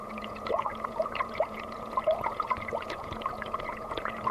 Filotas, Greece - Underwater
Recording with aquarian h2
Περιφέρεια Δυτικής Μακεδονίας, Αποκεντρωμένη Διοίκηση Ηπείρου - Δυτικής Μακεδονίας, Ελλάς, January 2022